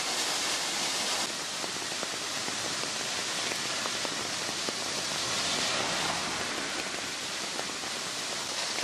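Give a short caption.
Steady rushing hiss of falling water from rain runoff cascading down a roadside rock face.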